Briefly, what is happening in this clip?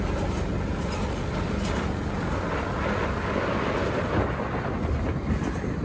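Road traffic with heavy trucks' diesel engines running and passing in a steady rumble.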